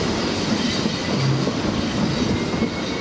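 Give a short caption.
Narrow-gauge steam train, 2-6-2T locomotive Lyd hauling coaches, moving off and passing close.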